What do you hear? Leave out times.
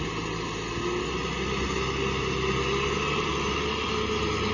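Kubota M6040SU tractor's diesel engine running steadily under load while it pushes and churns mud in a flooded field, its note wavering slightly up and down.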